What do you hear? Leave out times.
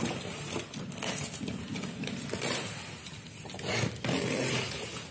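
Cardboard parcel and brown packing tape being cut with a blade and torn open by hand: irregular crackling, tearing and scraping, in uneven bursts.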